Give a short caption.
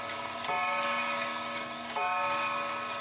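Key-wound wooden mantel clock striking the hour, eleven o'clock.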